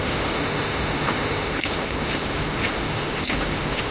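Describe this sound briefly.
Insects buzzing steadily at a high pitch, with irregular sharp clicks and smacks of someone eating chicken and rice with his hands and mouth.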